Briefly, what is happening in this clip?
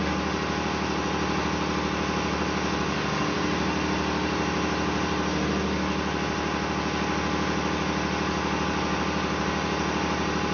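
Steady drone of running diesel machinery in a ship's engine room, an even hum made of many steady tones that holds without change.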